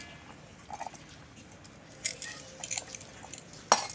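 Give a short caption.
Scattered light clinks and taps of stainless-steel bowls, plates and a jar as vegetables are handled and dropped in.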